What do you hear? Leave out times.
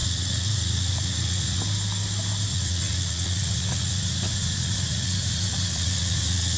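Steady high-pitched drone of forest insects, unchanging throughout, over a steady low hum.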